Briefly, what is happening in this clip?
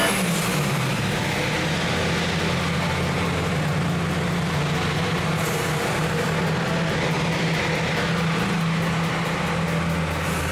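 Fiat Tempra engine heard from inside the cabin, running at high, steady revs with the clutch slipping.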